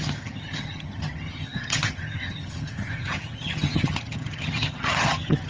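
Footsteps through leafy undergrowth, leaves and stems brushing and rustling, with a few heavier footfalls in the second half.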